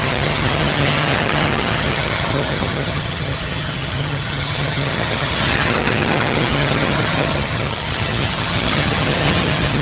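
Small waves washing onto a sand-and-pebble shore, with wind buffeting the microphone as a steady low rumble that grows stronger near the end.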